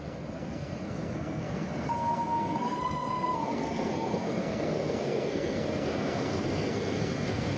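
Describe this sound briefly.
Rhaetian Railway Ge 6/6 I 'Crocodile' electric locomotive and its freight wagons rumbling past. The sound grows steadily louder as the train approaches.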